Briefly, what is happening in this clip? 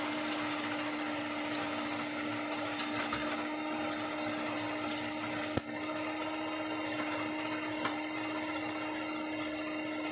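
Electric hand mixer running steadily at one speed, its motor humming at a constant pitch while the wire beaters whip egg mixture in a stainless steel bowl.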